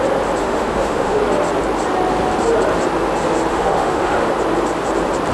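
Felt-tip marker scratching faintly on a whiteboard in a run of quick short strokes, hatching marks onto a map drawing.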